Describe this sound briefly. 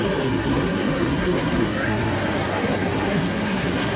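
Diesel-hauled passenger train rolling past at low speed, coaches clattering over the rail joints.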